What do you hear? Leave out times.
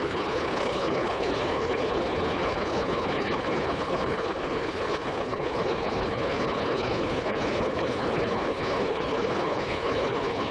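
VIA Rail passenger train passing.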